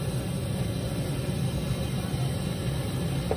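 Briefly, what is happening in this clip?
A steady, loud low mechanical hum like an idling engine, with people's voices chattering underneath.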